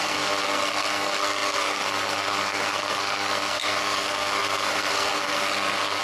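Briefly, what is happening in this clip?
INGCO mini die grinder's motor running steadily with a high whine, turning an engraving bit through its flexible shaft as the bit lightly scribes letters into a glass sheet.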